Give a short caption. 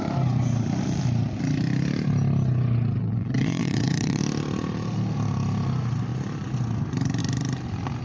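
Motorcycle engines running and revving, their pitch rising and falling.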